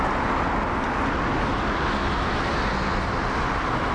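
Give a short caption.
City street traffic heard from a bicycle: motor vehicles running close by over a continuous rumble.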